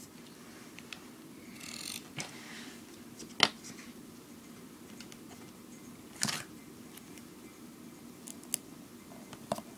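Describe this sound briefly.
Hands working duct tape around a cardboard duct-tape roll core: scattered sharp clicks and taps.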